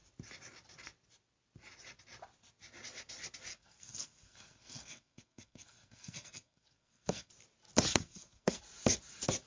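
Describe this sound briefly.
Drawing on a sheet of paper.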